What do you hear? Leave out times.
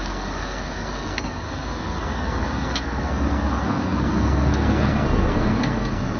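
Bread slices and cabbage-and-egg patties sizzling in butter on a flat griddle, with scattered sharp clicks of metal utensils against the griddle.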